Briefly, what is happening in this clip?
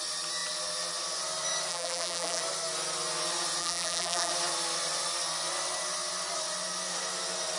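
JDRC JD-20S toy quadcopter's four small motors and propellers whining steadily in flight, as a stack of steady tones.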